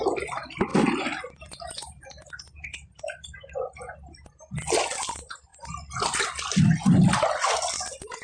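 River water splashing and sloshing around a canoe in irregular bursts. It is quieter for a couple of seconds in the middle, then sloshes loudest about seven seconds in.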